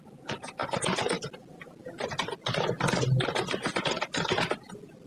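Typing on a computer keyboard: quick runs of key clicks with a short pause about two seconds in.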